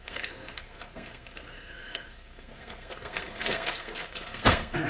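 Light rustling and crinkling of a plastic bag of shredded cheese with scattered small clicks as cheese is sprinkled by hand, then a single sharp knock a little before the end.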